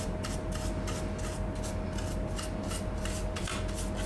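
A soft hair-dye brush rubbing dust off a Cisco Linksys E900 router's circuit board and plastic case, in many quick, light strokes.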